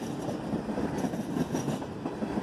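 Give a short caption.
Freight train of tank cars rolling past close by: a steady rumble of steel wheels on the rail with an uneven clacking.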